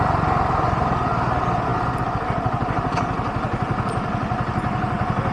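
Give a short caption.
Yamaha R15's single-cylinder engine running at low revs as the motorcycle rolls slowly, a steady, evenly pulsing note.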